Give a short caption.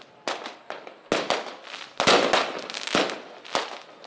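Fireworks display.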